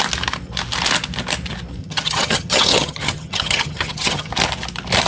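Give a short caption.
A bag of sugar being handled, opened and folded at the top, crinkling and crackling irregularly throughout.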